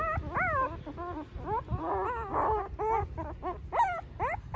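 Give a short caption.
A litter of newborn puppies whimpering and squealing.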